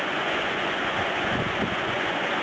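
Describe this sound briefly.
Mountain stream water rushing and splashing down a small rock cascade edged with ice, a steady full rush.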